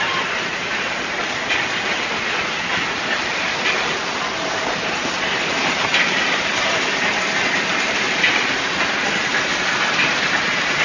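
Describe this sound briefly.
Märklin HO model trains running on metal track: a steady rolling clatter of small wheels over rails and joints.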